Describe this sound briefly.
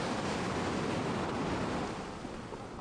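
Ocean waves.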